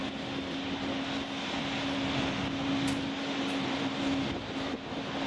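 Steady jet aircraft noise at an airport, heard from inside the terminal: an even rushing drone with a constant low hum.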